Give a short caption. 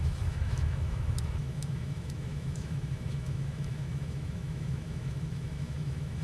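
Sparse, light clicks and taps of small craft tools handled on a work surface, over a steady low hum.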